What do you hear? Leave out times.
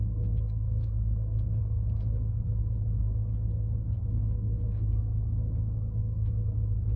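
Steady low hum of a parked car idling, heard from inside the cabin, with scattered light clicks from handling the foam takeout box and eating.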